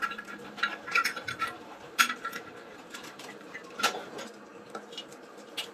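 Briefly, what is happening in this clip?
Scattered light clicks and ticks of wires, a copper thermostat probe and plastic terminal parts being handled inside an electric water heater's wiring housing.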